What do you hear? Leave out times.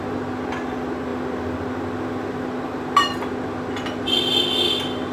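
Lidded pan simmering on an induction cooktop: a steady low hum from the cooktop, with scattered ticks and a few short rattles of the glass lid on the pan.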